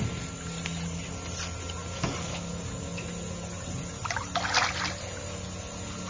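Airboat engine running steadily at low speed, a low, even hum as the boat idles slowly along the channel. There is a brief faint noise about four and a half seconds in.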